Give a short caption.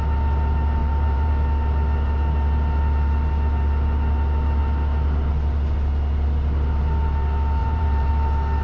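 A New Flyer D40LFR diesel city bus heard from inside the cabin while under way: a steady low engine drone with a thin, steady whine above it.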